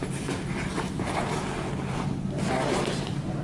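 Stiff 15-ounce waxed cotton tin cloth of a Filson field coat rustling and scraping softly as a bellows pocket flap is handled, with a light click about three seconds in.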